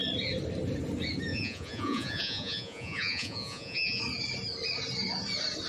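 Small birds chirping and calling over and over, short high notes and brief glides, over a steady low outdoor background.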